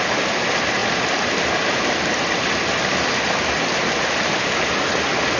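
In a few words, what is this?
creek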